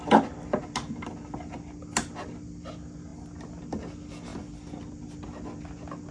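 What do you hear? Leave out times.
Scattered small plastic clicks and taps as elastic ropes are slid onto and stretched between the plastic corner posts of a Mattel Knuckle Crunchers toy wrestling ring, a handful of sharp knocks over a faint steady hum.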